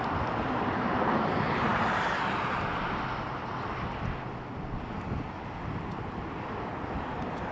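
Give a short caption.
Jet airliner's engines passing.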